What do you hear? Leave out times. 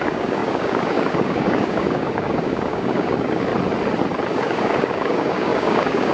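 Six-blade Mondial 40 cm, 140 W electric fan running at maximum speed.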